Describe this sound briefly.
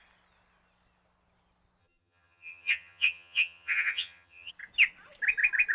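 Recorded birdsong looped as a backing track.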